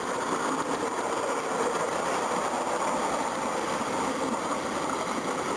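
A miniature live-steam locomotive and its driver's riding car running past on the track, a steady rolling noise that is a little louder through the middle as it goes by.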